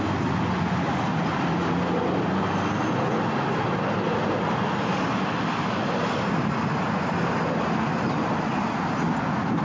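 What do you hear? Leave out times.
Steady road traffic.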